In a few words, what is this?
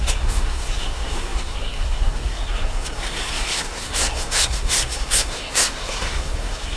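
rope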